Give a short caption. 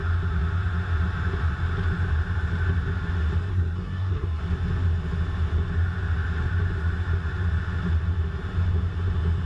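Steady loud rumble inside the cockpit of a Eurofighter Typhoon in low-level flight: jet engine and airflow noise.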